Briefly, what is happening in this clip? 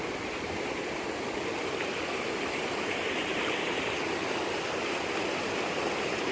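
Fast-flowing Niagara River rushing and breaking over a rocky shore.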